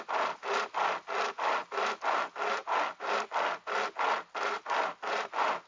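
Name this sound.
hand saw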